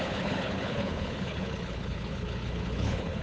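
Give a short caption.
Diesel engine of a Thaco Forland FC950 4WD truck running under load as the truck crawls through a muddy forest track.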